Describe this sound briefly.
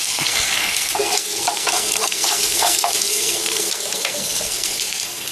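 Chopped onion sizzling as it fries in oil in a frying pan, with the clicks and taps of a utensil stirring it against the pan.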